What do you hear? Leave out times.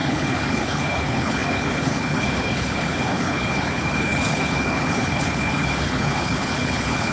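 A steady machine running noise, even in level, with a thin high whine held throughout.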